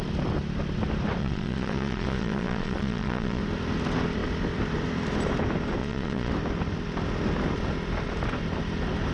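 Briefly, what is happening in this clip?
Motor vehicle engine running.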